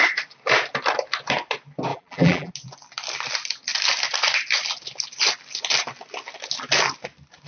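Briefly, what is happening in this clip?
Plastic wrapping on a sealed hobby box of trading cards and the foil card pack inside crinkling and tearing as they are opened.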